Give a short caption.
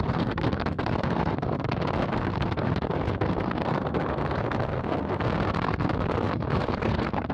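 Steady rush of wind on the microphone of a camera mounted on a hang glider in flight.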